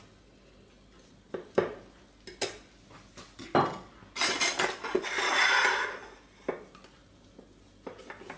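A utensil cutting through a baked apple cake with a crumbly grated-dough topping in a glass baking dish: scattered clicks and taps against the glass, with a longer, louder crunching scrape about four to six seconds in.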